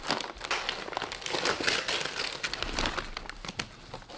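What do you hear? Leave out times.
Shiny foil-finish Christmas wrapping paper crinkling and crackling as it is pulled and ripped off a present by hand.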